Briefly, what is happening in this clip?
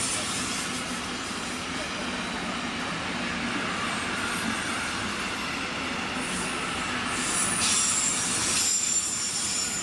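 A freight train of container and tank wagons rolling past, steady wheel-on-rail noise with some high wheel squeal.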